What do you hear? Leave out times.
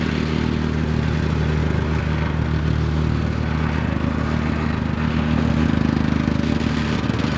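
Komatsu PC240LC excavator's diesel engine running continuously under working load, its low note shifting a few times as the hydraulics take up and drop load.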